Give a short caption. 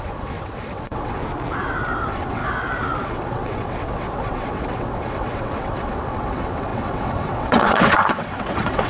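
A homemade squirrel catapult fires.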